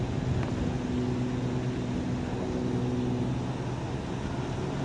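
Diesel-electric switcher locomotive's diesel engine running at a steady low speed as it rolls slowly, a constant low hum that holds one pitch. There is a single brief click about half a second in.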